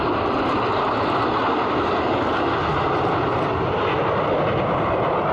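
Jet engines of a four-ship formation of F-16 fighters passing overhead, a steady loud roar.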